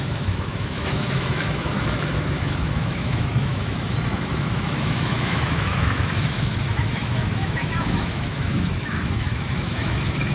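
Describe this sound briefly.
Outdoor street ambience: a steady low rumble of traffic or engines, with indistinct voices in the background.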